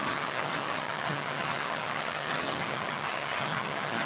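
Electric 2WD modified RC buggies running laps on an indoor track: a steady, dense rush of motor and tyre noise, with short high motor whines a few times as cars pass close by.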